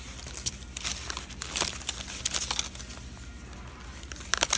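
Handling noise: scattered clicks and rustles as hands rummage through a bin of foam squishy toys with card tags, close to the microphone, over a steady low hum.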